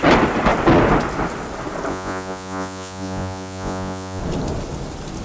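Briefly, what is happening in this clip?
Thunderstorm: steady heavy rain hitting pavement.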